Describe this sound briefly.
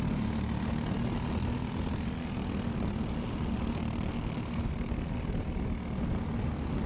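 Briggs & Stratton LO206 single-cylinder four-stroke kart engine running, a steady drone with little change in pitch.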